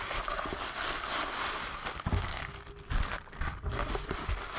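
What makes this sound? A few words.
packing paper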